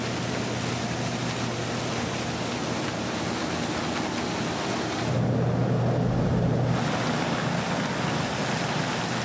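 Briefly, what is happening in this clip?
Case IH combine harvester running while harvesting maize: a steady engine hum under a loud, even rushing noise from the corn header and threshing.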